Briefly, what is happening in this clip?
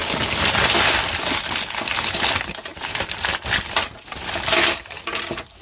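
Wrapped candies and lollipops sliding and pouring out of a mailing envelope onto a table.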